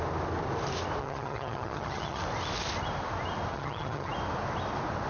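Steady outdoor background noise with a bird chirping in a series of about eight short high notes through the middle, and a couple of brief rustles.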